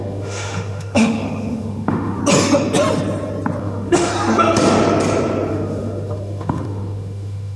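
Tennis balls knocking and bouncing in an indoor tennis hall: about eight sharp, echoing knocks in the first five seconds, some followed by a brief ringing tone, then quieter.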